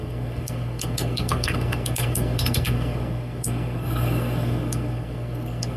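Typing on a computer keyboard: a quick run of about a dozen keystrokes starting about half a second in, then two single clicks later on.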